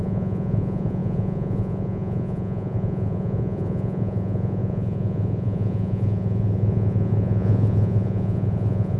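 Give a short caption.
Indian Challenger's PowerPlus V-twin through a Dr Jekill & Mr. Hyde aftermarket exhaust, heard from the rider's seat while cruising at steady speed.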